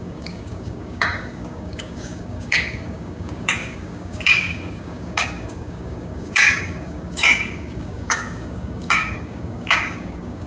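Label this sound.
hand smacks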